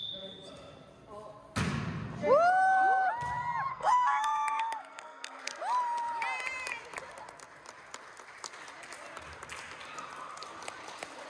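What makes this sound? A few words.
volleyball game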